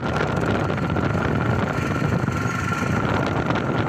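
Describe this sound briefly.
Kubota ZT155 single-cylinder diesel engine of a walking tractor running steadily under load as it hauls a rice-laden trailer through deep mud, with wind buffeting the microphone.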